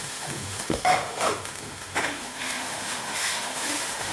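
Cornflour-coated onion slices frying in hot coconut oil in a wok, sizzling steadily while a spoon stirs them, with a few sharp clinks of the spoon against the pan, the sharpest about a second in.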